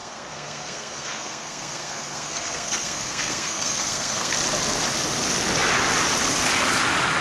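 Double-deck trolleybus approaching and passing close on a wet road, its tyres hissing through the water on the tarmac, growing louder towards the end, with a few light clicks.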